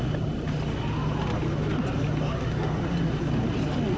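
A steady low hum under faint, indistinct voices, with no clear announcement.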